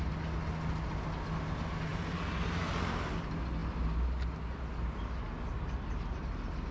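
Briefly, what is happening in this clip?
Steady low engine hum of idling road vehicles.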